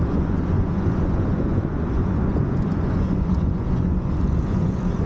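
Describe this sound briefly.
Moped engine running steadily under way, with a steady hum and a constant rush of wind noise over it.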